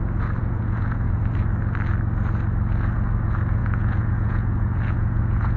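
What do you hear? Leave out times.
Freight train of coal hopper cars rolling past: a steady heavy rumble of wheels on rail, with irregular clicks and rattles throughout.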